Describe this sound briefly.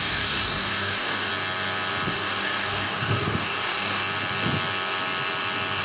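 Graco TrueCoat 360 VSP handheld airless paint sprayer's electric pump running steadily in the prime position, pumping warm rinse water to flush the sprayer.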